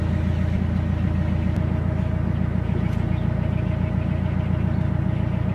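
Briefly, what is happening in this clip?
Narrowboat diesel engine running steadily at cruising pace, a deep even throb with a faint steady hum above it.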